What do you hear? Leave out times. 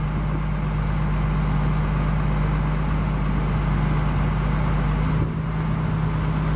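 1995 GMC TopKick dump truck's Caterpillar 3116 six-cylinder turbo diesel running.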